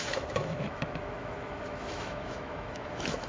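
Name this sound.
torch lighter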